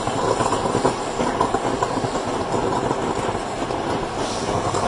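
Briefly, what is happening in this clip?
Stainless-steel moka pot heating on an induction hob: a steady crackling hiss of the water in the pot over the hob's low hum.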